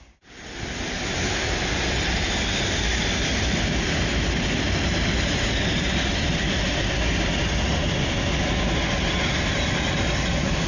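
Oslo metro train of the MX3000 type running along the track, a steady noise of wheels on rails that sets in after a brief dropout just after the start.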